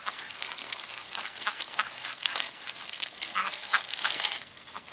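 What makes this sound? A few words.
duck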